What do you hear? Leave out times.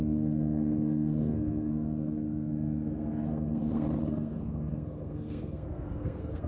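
A motorboat's engine running steadily.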